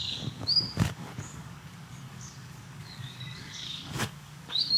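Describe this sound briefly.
Small birds chirping.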